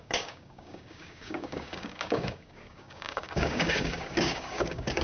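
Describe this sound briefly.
Handling noise of a cardboard shipping carton: a few light taps and clicks.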